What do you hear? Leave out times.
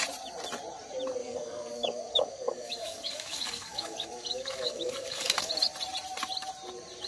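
Newly hatched kampung chicks peeping in quick, high chirps.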